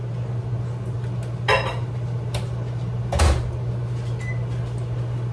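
A dish clatters as it is set into a microwave oven, then the microwave door is shut with a sharp clunk, the loudest sound, and a single short keypad beep follows. A steady low hum runs underneath.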